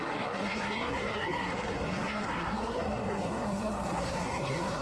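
NASCAR Camping World Truck Series trucks' V8 engines running at pit-road speed, a loud steady drone, with many short high rising whines over it.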